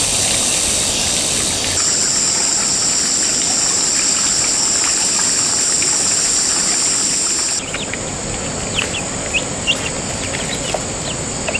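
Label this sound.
chicks, water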